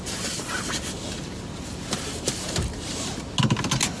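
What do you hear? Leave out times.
Inside a car cabin a steady low hum runs throughout, with scattered clicks and knocks from someone moving in the driver's seat.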